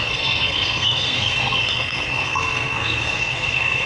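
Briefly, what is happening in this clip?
Insects trilling in one steady high, unbroken drone.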